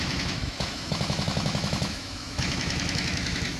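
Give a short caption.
Machine-gun fire.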